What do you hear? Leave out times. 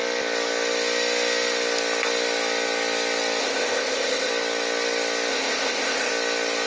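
Portable bandsaw sawmill's engine running at a steady speed.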